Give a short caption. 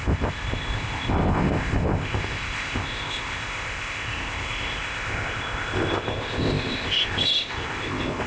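Road traffic going by close at hand, a steady rumble of cars and trucks.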